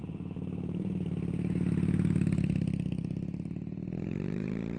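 Harley-Davidson V-twin motorcycle engine running, growing louder about two seconds in and easing back, then revving up with rising pitch near the end.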